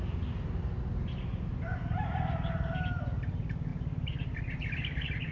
本福村, Hsiao Liouciou Island - Birds singing and Chicken sounds
Birds singing, Chicken sounds
Zoom H2n MS+XY
2 November 2014, 07:00